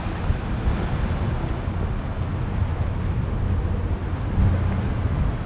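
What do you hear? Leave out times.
Steady low rumble of city road traffic.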